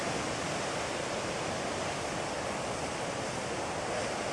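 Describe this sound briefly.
Ocean surf.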